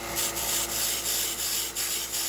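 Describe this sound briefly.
Small bench belt sander running with an oak hatchet handle held against the belt, a steady grinding.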